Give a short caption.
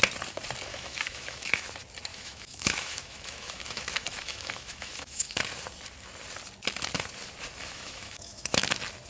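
Hands crushing and crumbling gym chalk blocks into powder: an irregular run of sharp crunches and crackles, with soft powdery rustling between them.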